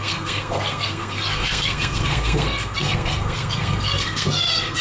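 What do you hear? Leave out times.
Zebra finches calling.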